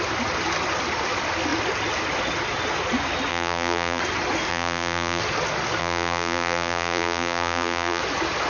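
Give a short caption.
Shallow creek water running over many small rocky riffles, the 'tiny waterfalls', making a steady, even water noise.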